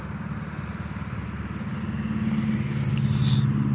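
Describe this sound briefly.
A motor vehicle's engine running steadily nearby.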